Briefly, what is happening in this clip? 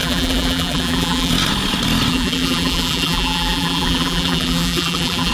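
Off-road motorbike engine running and revving up and down while being ridden, with knocks and rattles throughout.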